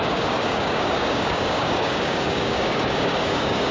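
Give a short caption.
Steady rush of airflow and propeller noise picked up by a camera riding on an electric RC Spitfire model in flight, with a faint, steady motor hum under it.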